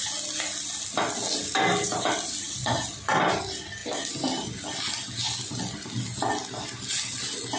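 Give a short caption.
Wooden spatula stirring and scraping sliced onions and crushed whole spices against a stainless steel kadai, with the quiet sizzle of frying in ghee underneath.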